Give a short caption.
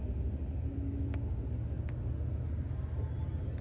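Steady low rumble of a vehicle's engine and tyres on the road, heard from inside the moving vehicle.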